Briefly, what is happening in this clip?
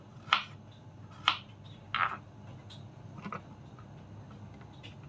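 Kitchen knife slicing a peeled potato on a plastic cutting board.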